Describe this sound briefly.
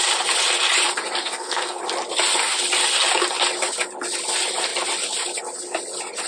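Aluminium foil crinkling and crackling as it is folded and pressed into place against the inside walls of a cardboard box, a steady run of small crackles.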